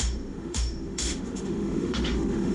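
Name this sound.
hammer on anvil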